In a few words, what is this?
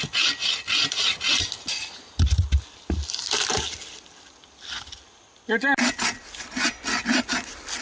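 saw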